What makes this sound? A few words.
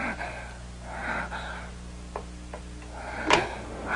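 breathing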